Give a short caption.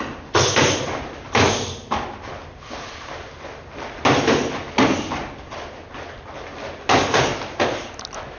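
Taekwondo sparring-drill strikes: gloved punches and kicks landing on a partner's raised gloves.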